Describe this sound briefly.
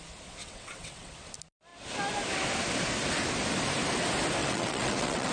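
Surf breaking and washing against the hull of a grounded sailing yacht.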